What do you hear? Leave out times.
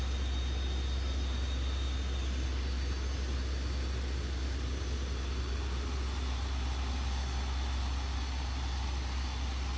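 Twin gas-turbine engines of a 6000 hp powerboat running with a steady heavy rumble.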